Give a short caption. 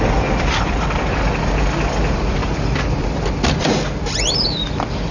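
Car engine idling with a low steady rumble in the street.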